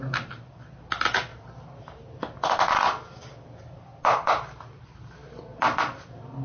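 Hard plastic toy parts clicking and clattering as they are handled and fitted together, in about five short bursts, the longest and loudest about two and a half seconds in.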